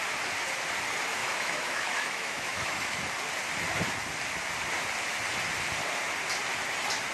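Heavy rain pouring steadily onto hard tiled ground, an even hiss of water with a few faint ticks near the end.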